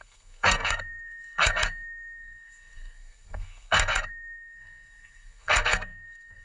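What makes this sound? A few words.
airsoft gun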